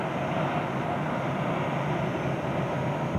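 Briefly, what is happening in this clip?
Engines of a multi-engine modified pulling tractor running at the line, with one engine hard to start.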